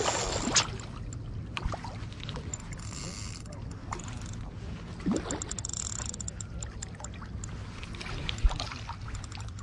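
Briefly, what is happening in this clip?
Spinning reel being cranked as a hooked trout is brought in: a light mechanical gear whir with scattered sharp clicks, among faint voices.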